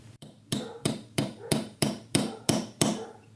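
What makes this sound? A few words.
hammer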